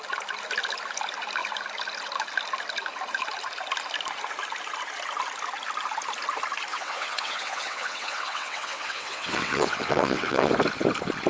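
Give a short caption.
Shallow water trickling and lapping among stones, a steady fine crackle and splash.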